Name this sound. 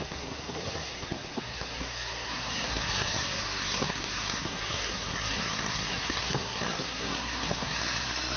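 vehicle engine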